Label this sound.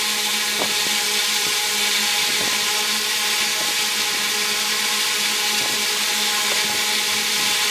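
motor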